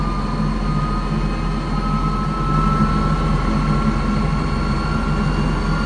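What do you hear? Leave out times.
Helicopter turbine engine running on the ground with a whine that climbs slowly and steadily in pitch, over a low rumble: the engine and rotor spooling up before lift-off.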